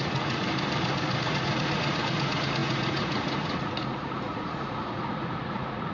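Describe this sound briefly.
Sewing machine running and stitching fabric, a steady mechanical hum with the needle's rapid clatter.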